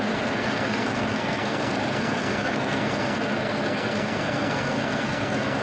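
An engine idling steadily, a low hum under an even rumble.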